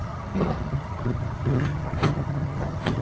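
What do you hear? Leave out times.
Honda ST1300 Pan European's V4 engine and road noise while riding, with scattered knocks and rattles.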